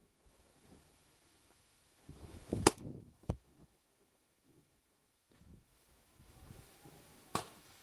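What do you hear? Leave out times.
Paintball pistol shots: a handful of sharp single pops at irregular intervals.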